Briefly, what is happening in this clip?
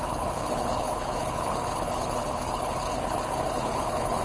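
Powered parachute's engine running steadily in flight, a constant drone.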